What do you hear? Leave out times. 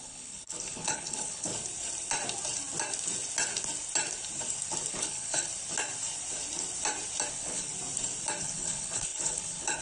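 Coriander seeds sizzling in ghee in a stainless-steel kadhai with a steady hiss.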